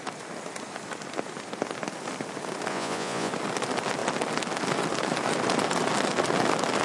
The Gill, Ulverston, Cumbria - Flags
Ulverston Flag Festival. The start of the Cumbria Way. Twenty silk flags flapping on a bright and sunny, windy day in Spring.